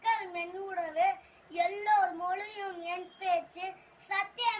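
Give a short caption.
A young boy singing a rhyme in short phrases with brief pauses between them.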